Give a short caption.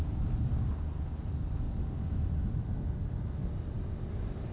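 Vehicle driving slowly over a dirt lot.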